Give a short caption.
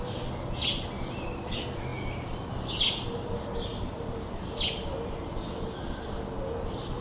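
Small birds chirping.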